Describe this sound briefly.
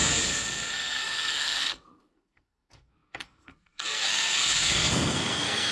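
Cordless drill running in reverse with a screw-extractor bit pressed into a stripped key-fob screw.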